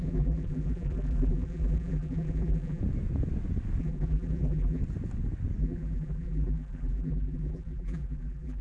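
A table fan running off a solar panel blows straight at the microphone, making a steady low wind rumble that fades over the last few seconds.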